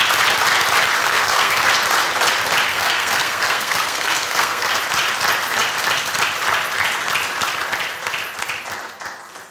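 Audience applauding: a steady round of clapping that tails off over the last couple of seconds.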